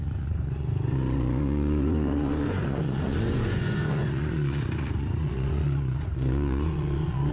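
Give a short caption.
Honda CRF110 pit bike's small single-cylinder four-stroke engine, heard from on board, revving up and backing off over and over as it is ridden round a dirt track.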